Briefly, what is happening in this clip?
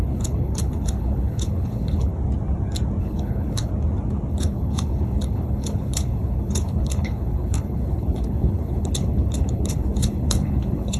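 Hand pruning shears snipping dormant grapevine canes.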